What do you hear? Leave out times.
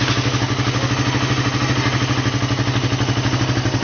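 Suzuki Raider 150's single-cylinder four-stroke engine idling steadily through its stock exhaust, which has a catalytic insert fitted in the pipe.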